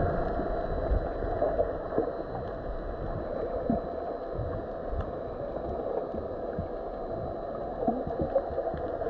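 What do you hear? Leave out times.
Muffled underwater ambience heard through a GoPro's waterproof housing: a steady, dull rush of water with irregular low thumps and sloshes, and a faint steady high tone over it.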